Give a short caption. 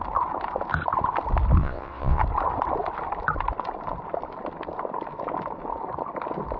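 Water sloshing and gurgling around the microphone, with irregular low thumps and a muffled sound.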